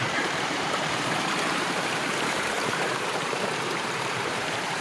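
A small mountain creek running over rocks: a steady, even rush of water.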